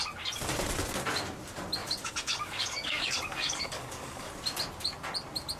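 European brown hare snorting in a series of short bursts, its peculiar noise sounding like a mix of a sneeze and passing wind. It typically makes this sound when slightly annoyed or in anticipation of food, not from illness.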